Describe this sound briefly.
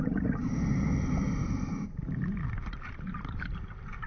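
Scuba diver breathing through a regulator underwater.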